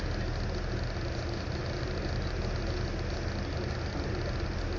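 Steady low mechanical hum and rumble at an even level, with a brief click near the end.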